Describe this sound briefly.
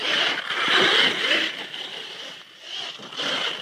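HPI Savage Flux electric RC monster truck running on a 6S LiPo battery, driven over grass and gravel.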